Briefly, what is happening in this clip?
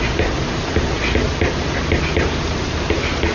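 Apple Pencil tip tapping and writing on an iPad's glass screen.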